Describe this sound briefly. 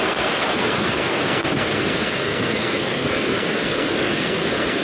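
Steady rushing roar of Laxapana Falls' water pouring down onto the rocks and pool below.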